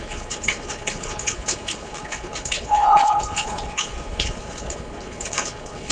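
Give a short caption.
Light, irregular clicking of computer keyboard keys being typed on.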